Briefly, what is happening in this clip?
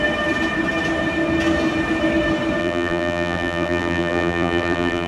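Renfe class 253 (Bombardier TRAXX) electric freight locomotive passing close by at speed, hauling LPG tank wagons.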